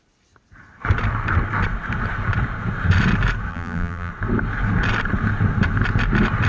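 Wooden sled setting off over snow: runners and boots scraping and crunching through the snow, with the sled's rumble and rattle picked up by a camera mounted on it. The noise starts abruptly about half a second in and then runs on loud and steady.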